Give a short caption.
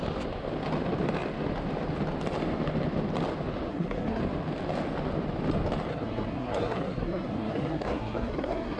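Many fireworks going off at once in a continuous barrage of overlapping bangs, pops and crackles.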